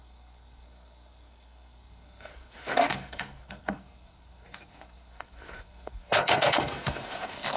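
Knocking and rattling on a vehicle's locked door and window: a few soft knocks and rustles, then about six seconds in a sudden loud run of rapid bangs and rattles.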